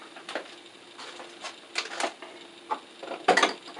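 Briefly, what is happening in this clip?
Irregular sharp clicks and light knocks from hand tools and small parts being handled: the snap of wire strippers on copper wire ends.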